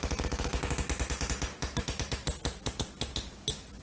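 Deck of playing cards riffled off the thumb like a flip book: a fast run of crisp card flicks that slows about halfway through and thins out to single flicks near the end.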